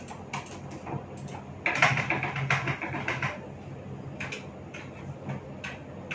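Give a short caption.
Computer keyboard typing: plastic key clatter in bursts.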